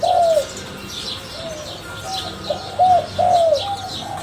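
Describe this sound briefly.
Caged spotted dove cooing: repeated phrases of two to four low, arched coos, with pauses between phrases.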